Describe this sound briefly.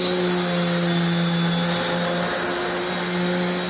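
Simplicity 5000-series upright vacuum cleaner running, its motor humming at a steady pitch under the rush of air.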